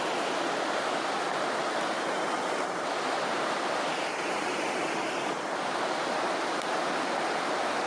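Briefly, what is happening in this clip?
Shallow river running steadily over stones: a constant rushing of flowing water.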